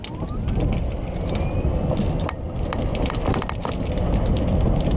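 Golf cart pulling away and driving along a paved cart path: a rising whine as it picks up speed over the first two seconds, over a steady rumble with frequent sharp clicks and rattles.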